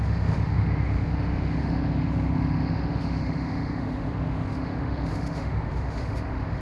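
Tatra T3R.EV tram pair running slowly toward the listener, a steady low electrical hum from its drive over a rumble of wheels on rail. The hum thins out about five and a half seconds in as the tram slows.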